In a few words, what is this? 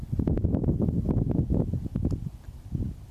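wind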